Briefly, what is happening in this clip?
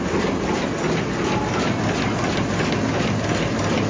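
Double-decker plastic bag bottom sealing and cutting machine running steadily in automatic mode, at about 171 strokes a minute: an even, rapid mechanical clatter of its sealing and cutting strokes over a constant machine hum.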